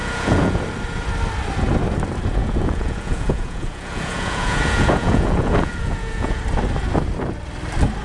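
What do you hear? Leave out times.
Small forklift's engine running, its pitch rising and falling a few times as it revs, with scattered knocks and clanks.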